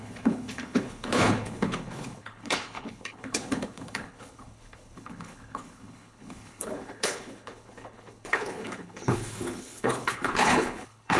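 Black plastic bottom cover of a De'Longhi ECP 35.31 espresso machine being fitted back on by hand: irregular light clicks and knocks of plastic against plastic, busier near the end.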